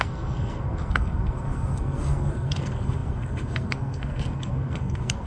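Footsteps crunching lightly and irregularly on playground wood-chip mulch, over a low steady background rumble.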